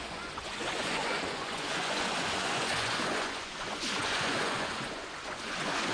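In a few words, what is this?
lake waves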